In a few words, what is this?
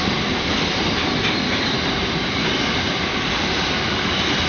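freight train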